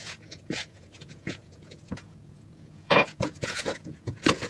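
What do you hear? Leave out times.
Hands working flour and liquid into bread dough in a plastic bowl: dry rubbing and squishing in bursts.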